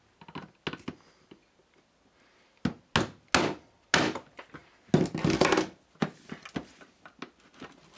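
A small screwdriver jabbing and prying at the plastic top plate of a portable RCD power box, giving a string of irregular sharp plastic clicks and knocks, busiest about four and a half to five and a half seconds in. The screwdriver is forcing out the plastic plugs that cover the case screws.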